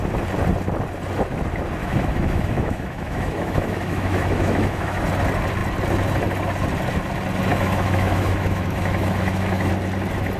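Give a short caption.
Kubota DC-70 Plus combine harvester's diesel engine and threshing machinery running under load, a steady mechanical din.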